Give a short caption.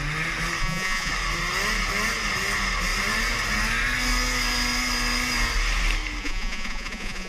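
Vintage snowmobile's two-stroke engine running under the rider at speed.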